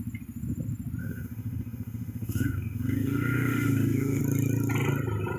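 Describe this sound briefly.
Vehicle engines running in stalled traffic, a steady pulsing low drone.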